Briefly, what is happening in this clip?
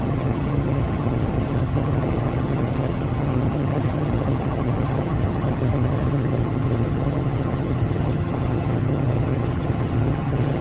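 A vehicle cruising at a steady speed on an open road.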